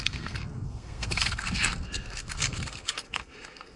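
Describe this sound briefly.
Plastic spring-scale fish lip gripper clicking and rattling in the hands as it is clipped onto a bass's lip and the fish is hung and weighed, with irregular sharp clicks throughout. Wind rumbles on the microphone underneath.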